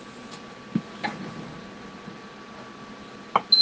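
A few light clicks and taps over quiet room tone, then near the end a timer starts beeping loudly in a high, steady tone, marking the end of the 15-minute time limit.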